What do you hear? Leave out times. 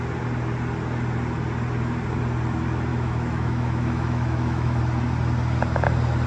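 A steady low hum of a motor or fan running.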